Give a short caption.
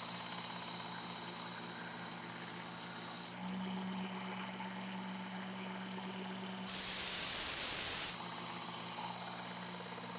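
Work Sharp knife sharpener with the Blade Grinding Attachment running with a steady motor hum while a steel machete blade is ground on its coarse abrasive belt.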